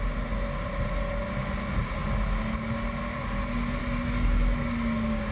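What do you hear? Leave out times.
BMW 328i's straight-six engine running hard uphill, its pitch rising and falling with the revs, over a steady rush of wind and road noise.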